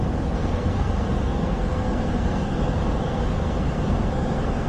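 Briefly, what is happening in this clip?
An MSRTC non-AC sleeper bus under way, heard from inside the driver's cabin: a steady engine hum under continuous road and cabin noise.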